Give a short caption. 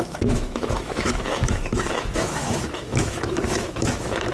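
Close-up mukbang eating sounds: two people chewing and smacking on rice and beef in chili sambal eaten by hand, heard as a run of irregular wet clicks and smacks.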